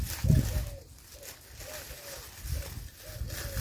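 Dried thyme bunches and a plastic bag being rustled and handled, with a few dull knocks. Fainter, a farm animal calls over and over in short rising-and-falling cries, several a second.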